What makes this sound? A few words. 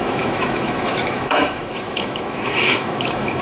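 water bottle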